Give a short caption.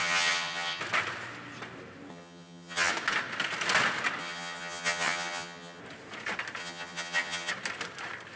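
Stiga table hockey in play: quick clicking and rattling of the metal control rods as they are pushed, pulled and spun, with several sharp knocks as the puck and plastic players hit each other and the boards.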